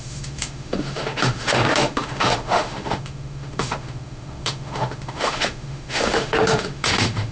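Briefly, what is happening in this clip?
Trading cards and their packaging handled on a desk: scattered soft clicks and rustles.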